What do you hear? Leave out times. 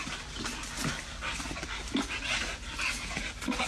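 Dogs panting while they jump at and bite a hanging rubber tire swing, with short scuffs and knocks throughout.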